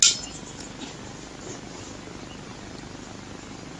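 A single sharp metallic click with a brief ring about a quarter second in, from the chrome-covered chromatic harmonica being handled in the fingers; otherwise only faint room hiss.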